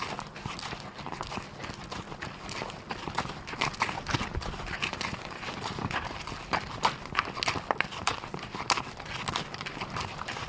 Olancha, CA, USA - Mule Hoofs from 100 Mules Walk the Los Angeles Aqueduct
Metabolic Studio Sonic Division Archives:
Recording of mule hoofs taken during "100 Mules Walk the Los Angeles Aqueduct. Recorded with two Shure VP64 microphones attaches to either side of saddle on one mule
California, United States